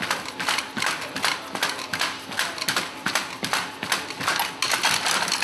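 Boston Dynamics BigDog quadruped robot with its manipulator arm, stepping about on a concrete floor: a fast, irregular clatter of sharp clicks and knocks, several a second, from its feet and actuators, over a faint steady hum.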